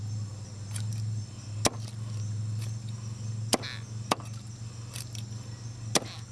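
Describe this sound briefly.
Heavy knife chopping through a baung river catfish on a wooden chopping block, cutting it into steaks.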